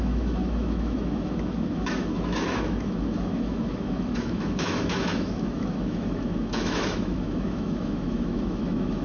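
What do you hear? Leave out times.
A few sharp metal clanks as the pan-support grates of a gas stovetop are handled and set back down while the hob is wiped, over a steady low hum.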